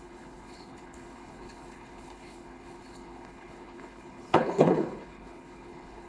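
A finned metal oil filter housing for a motorcycle engine set down on a workbench: two sharp clanks close together a little before four and a half seconds in, ringing out briefly, over a faint steady hum.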